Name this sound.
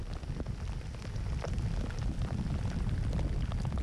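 rain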